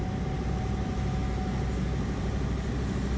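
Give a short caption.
Fishing boat's engine running steadily while under way, a loud, even low rumble with a faint steady whine above it.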